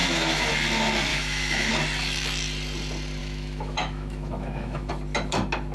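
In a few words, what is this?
rotary tool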